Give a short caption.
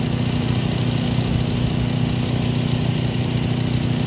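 Small gas engine of a Timbery M100 portable band sawmill running steadily at idle.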